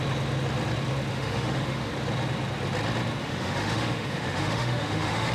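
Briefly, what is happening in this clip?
Turbocharged 466-cubic-inch diesel engine of a New Holland Light Pro Stock pulling tractor idling steadily.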